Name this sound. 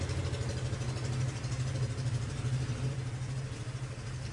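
motor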